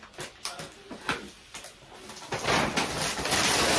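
Plastic packaging rustling and crinkling as items are handled, starting with a few light clicks and growing louder through the second half.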